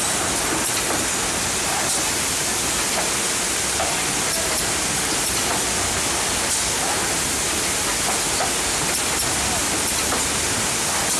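YOUNGSUN ZX 30T drop-down wrap-around case packer running at about 25 cartons a minute: a steady, loud hiss of machine and air noise, with faint light clicks scattered through it.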